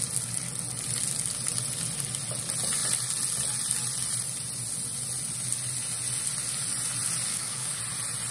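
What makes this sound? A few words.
frying food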